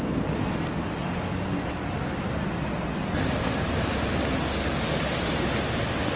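Wind buffeting the microphone over a steady rush of outdoor noise; about three seconds in, the noise steps up and turns brighter.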